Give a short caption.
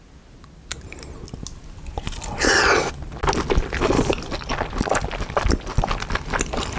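Wet, sticky squelching of sauce-coated spicy instant noodles being stirred and lifted with chopsticks, with many short clicks.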